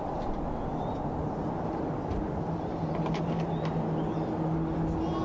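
Pitch-side ambience of a football match: a steady low rumble with faint distant voices from the pitch and a few short knocks.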